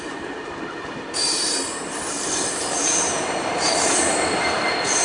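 Train's steel wheels squealing on the rails over the rolling rumble of the train. The high-pitched squeal sets in just under one and a half seconds in and rises and falls in pitch and strength. A sharp knock comes at the very end.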